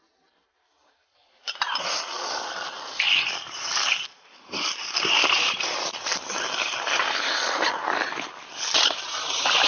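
Pickled mustard greens and chillies sizzling in hot oil as they are stir-fried in a large wok, a metal spatula scraping the pan, starting about one and a half seconds in. Near the end water is ladled into the hot wok and the sizzle grows a little louder.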